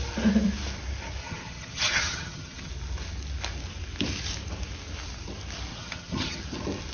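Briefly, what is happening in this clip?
A thick dough-like mixture frying quietly in a nonstick pan, stirred and scraped with a silicone spatula. Voices are heard at times, and they are the loudest moments.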